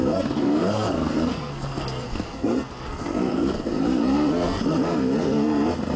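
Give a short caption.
KTM 250 EXC two-stroke enduro engine at race pace, heard from on the bike, its pitch climbing and falling again and again as the throttle opens and shuts through the gears, with a few brief drops when the throttle is chopped.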